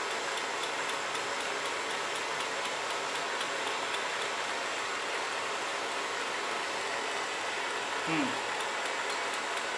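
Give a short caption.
Blowtorch flame hissing steadily on the hot end of a home-built Stirling engine, with the engine's pistons and linkage running and clattering lightly underneath.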